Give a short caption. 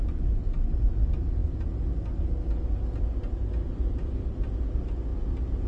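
Road and engine noise inside a moving car's cabin: a steady low rumble with a faint hum.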